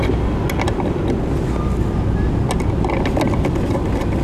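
Scattered small clicks and taps as a screw is driven with a screwdriver to fasten a bird box camera onto a metal L-shaped bracket, with a short run of clicks about three seconds in, over a steady low background rumble.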